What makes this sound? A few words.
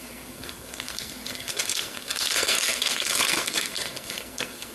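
foil wrapper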